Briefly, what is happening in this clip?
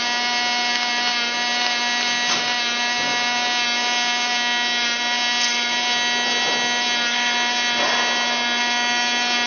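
MIG/MAG welding arc running a bead on a 3-inch pipe.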